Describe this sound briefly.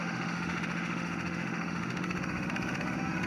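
Single-cylinder diesel engine of a two-wheel hand tractor plowing a flooded rice paddy, running steadily with a knocking chug. Its pitch shifts slightly a couple of times.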